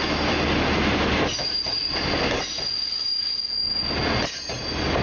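China Railway 25K passenger coaches rolling past as the train pulls out, wheels running loudly on the rails with a thin high squeal that comes and goes.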